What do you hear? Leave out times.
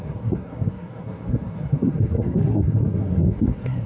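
Car cabin noise: an irregular run of dull, low thumps and rumble, with no clear steady engine note.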